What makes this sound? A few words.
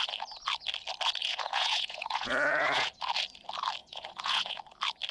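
sheep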